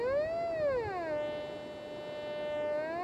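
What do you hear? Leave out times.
Nokta Force metal detector in pinpoint mode: a steady tone that rises in pitch and loudness each time the search coil passes over the target and sinks back as it moves off, four swells in all.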